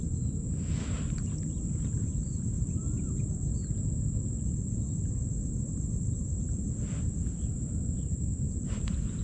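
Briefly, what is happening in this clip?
Outdoor pond-side ambience: a steady low rumble under a constant high-pitched insect whine, with scattered faint chirps and a few light clicks.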